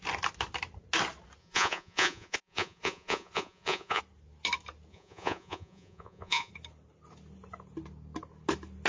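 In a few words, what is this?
knocks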